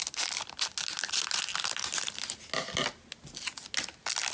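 A trading card pack's foil wrapper being torn open and crinkled in the hands, a run of irregular crackles.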